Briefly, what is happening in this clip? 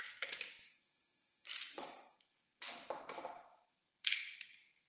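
Miniature wooden dollhouse furniture, a dressing table and a bed, being set down and moved about on a tiled floor: a scattering of sharp clacks with short scraping rustles.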